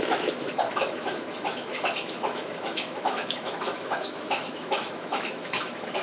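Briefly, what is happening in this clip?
Close-up eating sounds of a person taking spoonfuls of creamy fish chowder: irregular wet mouth clicks, smacks and slurps, with the metal spoon in the bowl.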